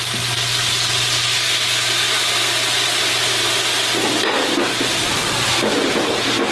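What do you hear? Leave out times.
Chicken in a stainless pot sizzling steadily in hot fat.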